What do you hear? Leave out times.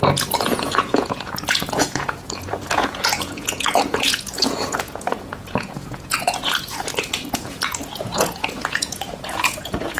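A person chewing mouthfuls of raw tuna slices, a close, steady stream of sharp mouth clicks and smacks with short pauses between bites.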